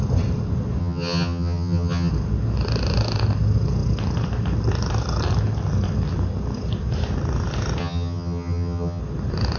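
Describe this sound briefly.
Domestic tabby cat purring steadily, close up.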